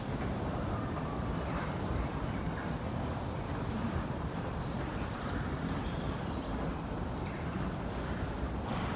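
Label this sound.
bird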